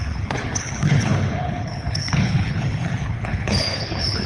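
Basketball bouncing on a hardwood gym floor, about four separate bounces, with high sneaker squeaks from players running, in the echo of a large gym.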